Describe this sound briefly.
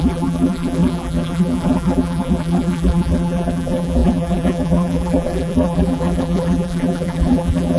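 Aquarium filtration running: a steady hum under a constant, rustling rush of moving water.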